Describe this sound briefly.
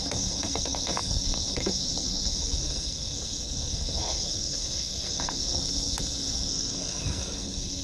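A steady, shrill chorus of insects buzzing without a break.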